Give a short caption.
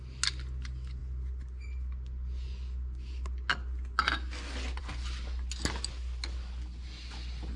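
Metal clinking and clattering of a wrench on the nut and lever of a Lombardini engine's throttle control assembly as the lever is tightened onto its shaft.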